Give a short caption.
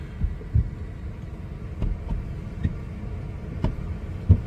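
Squeegee and scrubber being worked across the outside of a semi truck's soapy windshield, heard from inside the cab.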